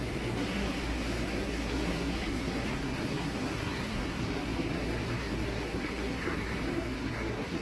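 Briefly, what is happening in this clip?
Steady rushing noise with a constant low hum underneath, unchanging in level.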